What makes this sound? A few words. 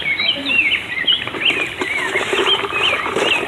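birds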